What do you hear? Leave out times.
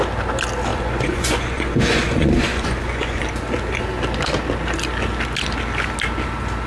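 Close-miked chewing and crunching of crisp fried halibut in a Flamin' Hot Cheetos crust, with many short, sharp, irregular crunches and mouth clicks.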